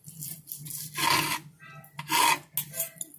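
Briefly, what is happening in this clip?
Kitchen knife sawing through cooked chicken breast and scraping on a glass cutting surface.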